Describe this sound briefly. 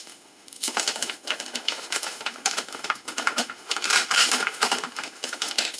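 Hard plastic shroud panels of a Pro-Form 235 CSX exercise bike being handled and fitted together: a quick, irregular run of plastic clicks, knocks and rattles.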